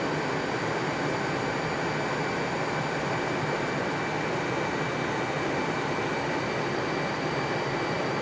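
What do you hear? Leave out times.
Jet engine noise from a B-52 bomber's turbofans, heard across several cut-together shots.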